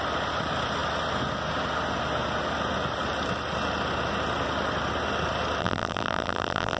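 Tracked excavator's diesel engine running steadily, a low hum under an even hiss of wind and surf.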